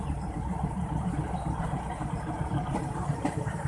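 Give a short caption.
Two trains running side by side at close range: the rumble and rattle of steel wheels on the track and the diesel railcar's engine. Several brief hissing bursts come through.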